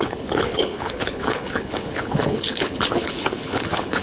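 A person chewing a mouthful of chili-sauced food, with irregular wet crunches and mouth clicks, several a second.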